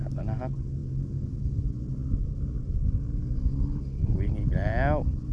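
A steady low drone with a man's voice over it, briefly at the start and in a short drawn-out exclamation about four and a half seconds in.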